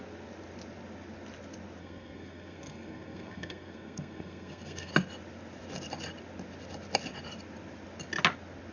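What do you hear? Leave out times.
Hands handling food at a kitchen counter.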